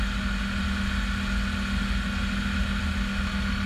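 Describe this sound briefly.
Balerit 82 ultralight's engine running steadily at takeoff power, holding one even pitch through the takeoff run and climb-out, with wind rushing over the microphone.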